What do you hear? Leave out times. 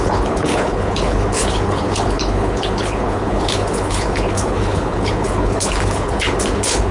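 Eating seafood by hand: wet mouth and finger sounds, chewing and lip smacks, with scattered short clicks of shell, over a steady low hum.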